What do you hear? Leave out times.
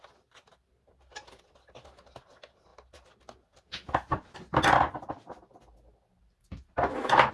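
Handling noise from reassembling a Siemens EQ.5 bean-to-cup coffee machine: irregular plastic clicks and knocks as its plastic side panel is worked back onto the housing.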